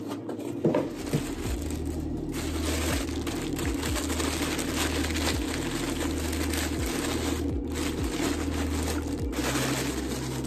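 Plastic wrapping crinkling and rustling as products are unwrapped by hand, with a steady low hum and soft regular low thuds underneath.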